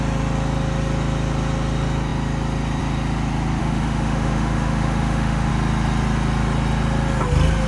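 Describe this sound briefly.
Small engine of a Chinese-made stand-on mini track loader running steadily at constant speed as the machine moves.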